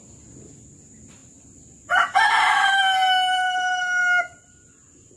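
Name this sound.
rooster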